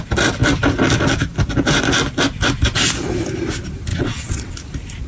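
Fine-tip glue pen scratching and dabbing on a small cardstock die-cut tree: a faint quick run of small scratches for about three seconds, then quieter.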